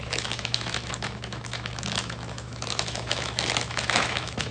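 Crinkling and rustling as a lot of earrings and its wrapping are handled, a run of small irregular crackles and clicks.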